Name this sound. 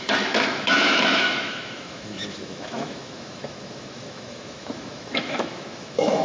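stand mixer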